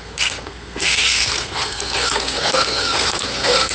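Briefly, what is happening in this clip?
WowWee RS Media robot walking slowly on a tile floor.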